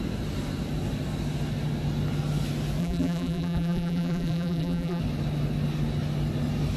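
Steady low hum of a ship's machinery heard inside a cabin, a constant low drone with no breaks.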